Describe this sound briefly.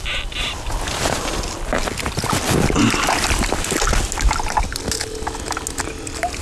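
Close rustling, clicks and knocks of an ice angler's clothing and gear moving near the microphone, with low rumble underneath and a couple of short falling sounds.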